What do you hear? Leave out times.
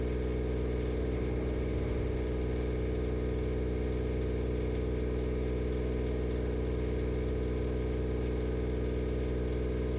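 Engine-driven welding machine running steadily at weld speed under the crackle of stick welding.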